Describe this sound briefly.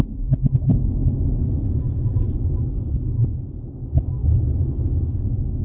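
Wind buffeting the microphone in a low, unsteady rumble.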